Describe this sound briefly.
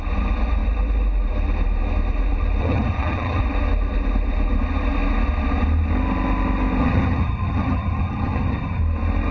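Motorcycle V-twin engine running at low speed with a heavy low rumble and wind buffeting on a bike-mounted microphone.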